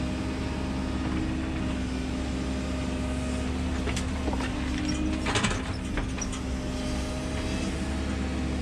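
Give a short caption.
Excavator's diesel engine and hydraulics running steadily, heard from the operator's cab.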